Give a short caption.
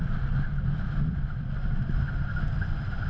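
Strong wind buffeting the camera's microphone as a kiteboard rides fast over choppy water.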